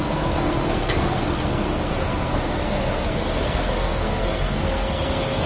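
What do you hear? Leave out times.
Car engines running and slow traffic, a steady low rumble.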